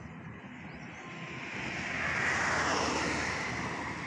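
A van passing close by on the highway: its engine and tyre noise swells about two seconds in, peaks and then falls away in pitch as it pulls ahead. Under it runs the steady hum of the riding two-wheeler's own engine.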